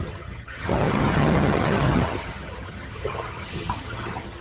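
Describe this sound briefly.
Sea waves washing onto a shell-gravel beach, swelling and falling away.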